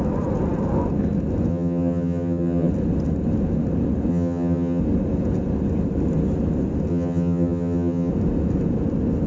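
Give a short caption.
Airbus A320 cabin noise in the climb after takeoff, heard inside the cabin by the wing: a steady, deep roar of the jet engines and rushing air, with a few faint steady hums running through it.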